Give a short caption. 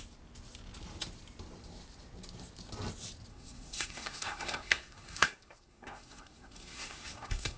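Tyvek tape and a Tyvek flap on paper being pressed down and folded by hand: irregular crinkling and rustling.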